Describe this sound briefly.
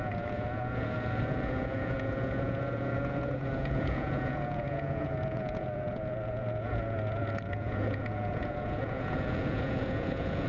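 Formula 1 racing powerboat's outboard engine running hard at speed, heard onboard over loud wind and water rush, its note wavering slightly.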